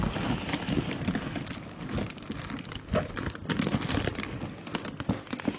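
Plastic fish transport bags crinkling and rustling as they are handled and unpacked, with many irregular crackles and small clicks.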